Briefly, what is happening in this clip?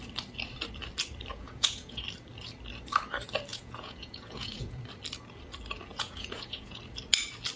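Wooden chopsticks clicking and scraping against a ceramic bowl as food is shovelled up and eaten, with close-up chewing.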